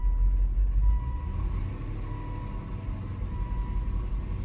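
2005 Volvo XC90's 4.4-litre V8 idling with no throttle, running louder for about the first second and then settling lower. The engine is not liking its newly fitted mass airflow sensor while the engine computer adapts to it.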